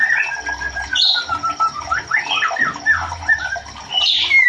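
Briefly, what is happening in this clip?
Female white-rumped shama (murai batu) calling: a busy run of short chirps, whistled up-and-down slurs and harsher squawky notes, the call used to bring a male into breeding condition.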